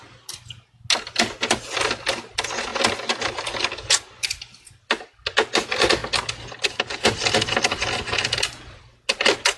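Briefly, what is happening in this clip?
Phillips screwdriver turning out the small screws that hold an all-in-one computer's LCD screen to its base.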